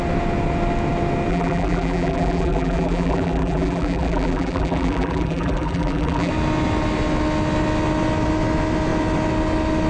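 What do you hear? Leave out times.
A 2023 Suzuki GSX-R600's inline-four engine running steadily under way, its pitch falling slowly.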